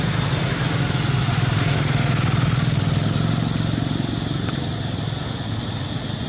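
A motor engine running steadily with a low hum, growing a little louder around the middle and easing off near the end.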